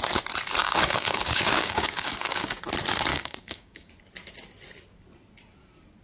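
Foil trading-card pack wrapper being torn open and crinkled by hand. The crinkling dies down about three and a half seconds in, leaving a few faint clicks.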